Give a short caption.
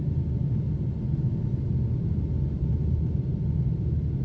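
Steady low rumble of a Boeing 777-300ER's GE90 turbofan engines at low thrust, heard inside the cabin while the airliner taxis, with a faint steady whine above it.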